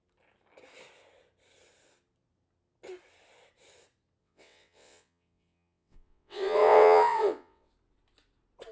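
A man breathing in short, shaky breaths, then crying out loudly in a sob about six seconds in, with more breathy sobbing near the end.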